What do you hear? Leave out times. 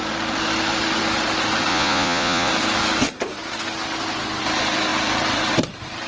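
Lawn mower engine running steadily with its blade spinning, under a loud, dense rushing hiss as spray paint cans are shredded and paint sprays out.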